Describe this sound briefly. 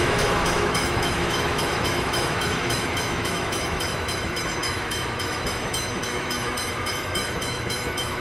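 Freight train's hopper wagons rolling past on the rails.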